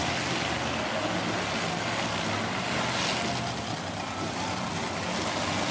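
Monster truck engine running loudly and steadily as the truck drives.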